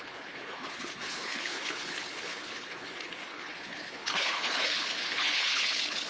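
Seawater splashing and sloshing under a steady background wash; about four seconds in, a sudden loud rush of splashing lasts about two seconds.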